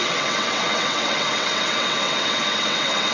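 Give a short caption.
CNC milling machine cutting herringbone (double-helical) gear teeth into a metal blank on a rotary axis: a steady machining noise with a constant high whine over it.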